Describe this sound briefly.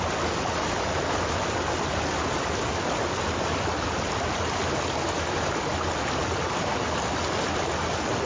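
Flowing stream water: a steady, even rush with no breaks or changes.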